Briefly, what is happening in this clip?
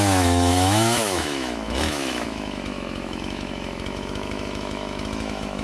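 Gas chainsaw revved to full throttle and cutting into a dead tree's trunk to make the felling notch. Its engine pitch dips and recovers as the chain bites the wood.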